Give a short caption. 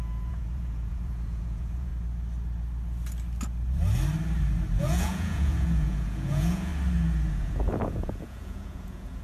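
Keys jangle.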